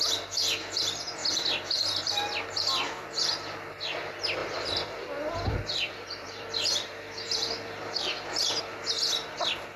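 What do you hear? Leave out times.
Small birds chirping rapidly and continuously, with an occasional low cluck from the chickens.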